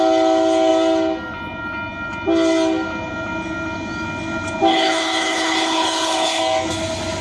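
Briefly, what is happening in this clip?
Railroad crossing bell ringing steadily as a Union Pacific freight locomotive approaches and sounds its air horn for the crossing: two long blasts, a short one and a long one, the standard grade-crossing signal.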